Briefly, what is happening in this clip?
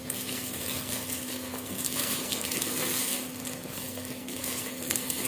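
Clear plastic bag stuffed with snack packets crinkling and rustling in the hands as its neck is twisted shut with a metal twist tie, with irregular sharp crackles throughout over a steady low hum.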